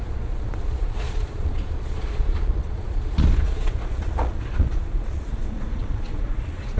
Poznan, Sobieskiego housing complex - marketplace
(binarual recording) walking along a small marketplace. a rather small corridor made of two rows of small shops on both sides. not to many customers on a weekday. starting in a baker's shop, ending on a noisy street. (roland r-07 + luhd PM-01 bins)